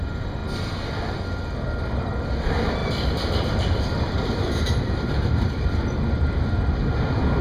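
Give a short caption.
Double-stack container train's well cars rolling past: a steady low rumble of steel wheels on rail.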